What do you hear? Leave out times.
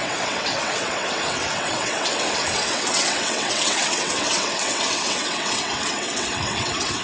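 Heavy rain pouring down steadily, a dense even hiss of downpour on leaves, concrete and standing water.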